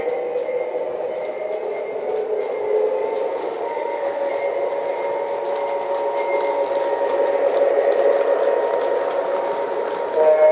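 Lionel O-gauge Rock Island Rocket train with two E6 diesel locomotives running on the track: a steady rumble of motors and wheels with a faint steady whine, growing louder as the train approaches and passes close by. About ten and a half seconds in, a held chord of tones starts.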